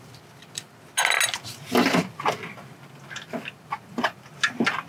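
Metal hand tools clinking and knocking against engine parts. A loud metallic clatter comes about a second in, followed by scattered light clinks and knocks.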